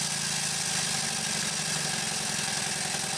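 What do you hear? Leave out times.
Single-cylinder model showman's traction engine running fast on compressed air: a rapid, even beat of exhaust puffs with hissing air.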